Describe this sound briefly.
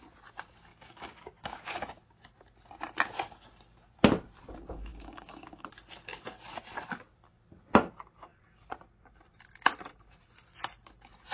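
Hands tearing open a thin cardboard box: short, irregular paper-and-card ripping and peeling, with small clicks and taps of handling between the tears and several louder rips.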